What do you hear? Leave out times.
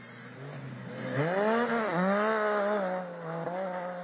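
A racing snowmobile's engine approaches and passes close by, revving up and down.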